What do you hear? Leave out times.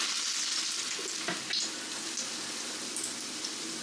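A slice of egg-and-milk-soaked bread laid into hot vegetable oil in a frying pan.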